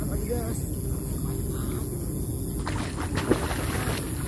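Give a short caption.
Evening pond-side ambience.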